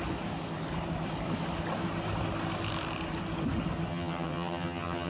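Fishing boat's engine running steadily under way, a low hum under the rush of wind and water. A brief hiss comes about two and a half seconds in.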